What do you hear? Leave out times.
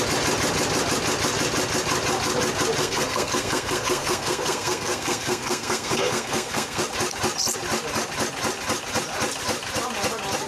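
Stationary engine powering a palm-fruit mill, running with a fast, steady beat.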